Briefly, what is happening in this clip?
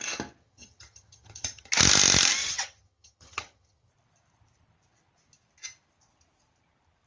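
A handheld power tool runs in three short bursts.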